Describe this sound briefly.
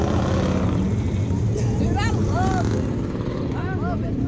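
ATV engines running and revving through mud, the nearest one carrying the camera.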